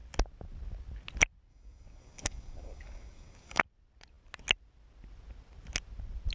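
Sharp clicks and knocks, about half a dozen, over a low rumble, as picked up by a camera in a waterproof housing held underwater.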